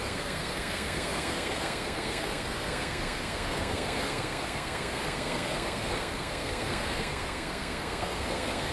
Hebin Rd., Luodong Township - Irrigation channel
Irrigation channel, Hot weather, The sound of water
Sony PCM D50+ Soundman OKM II